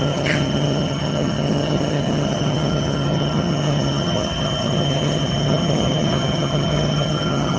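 A running 200 kWe fluidized-bed biomass gasifier plant: a steady mechanical roar with several steady high whines over it.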